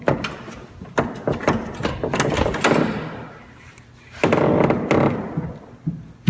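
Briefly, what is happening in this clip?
Irregular clicks, knocks and scraping from a gloved hand working over a Chevy Uplander's V6 engine, which is being tipped forward on its mounts with a ratchet strap. The sounds come in bursts with short pauses.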